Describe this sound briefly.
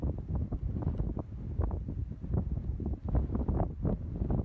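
Gusty wind buffeting a cell phone's microphone.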